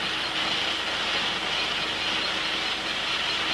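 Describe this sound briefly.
Brickworks machinery running: a steady mechanical drone with a low hum, from the brick press and wire cutter slicing extruded clay into bricks.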